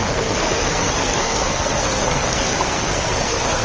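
Shallow, rocky creek flowing: a steady rush of water over stones.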